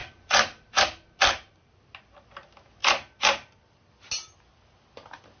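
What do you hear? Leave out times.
Compact cordless impact driver run in short trigger bursts, about twenty quick rattling pulses in several clusters, as it drives in the bolts of the Honda ADV350 scooter's CVT cover during reassembly.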